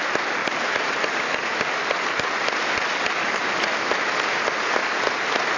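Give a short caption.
Concert audience applauding steadily.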